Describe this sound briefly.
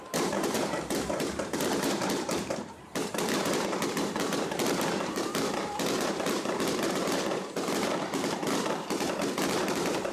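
Aerial fireworks going off in a loud, rapid, near-continuous barrage of bangs and crackles.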